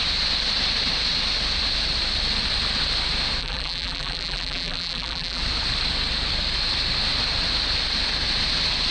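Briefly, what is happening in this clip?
Small Baltic Sea waves washing over a low rocky shoreline: a steady wash of surf with no single breakers standing out.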